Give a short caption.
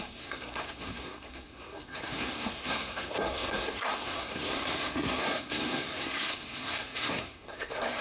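Irregular rustling of packaging with scattered light knocks and clinks as TV stand parts are handled and unpacked.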